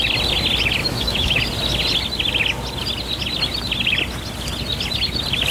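Birds twittering in a dense chorus of quick, short high notes in rapid phrases, one after another, over a faint low hum of outdoor noise.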